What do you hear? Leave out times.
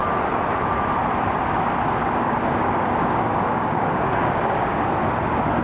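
Jet airliner flying by.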